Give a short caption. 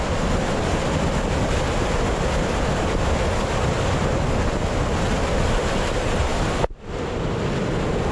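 Water and air rushing past a camera riding down a Van Egdom Cyclone 50 tube water slide, a loud steady rush with wind buffeting the microphone.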